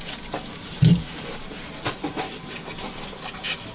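A small hand blade slitting the seal along the edge of a cardboard trading-card box, with faint scratching and light ticks and one sharper knock about a second in as the box is handled.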